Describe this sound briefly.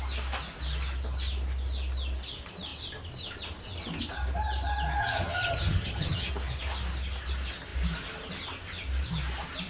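Chickens clucking.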